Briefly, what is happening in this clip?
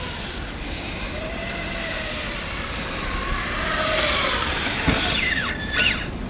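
Kyosho Blizzard RC snowcat's electric motor and drivetrain whining as it drives through snow, the pitch rising and falling as it speeds up and slows down.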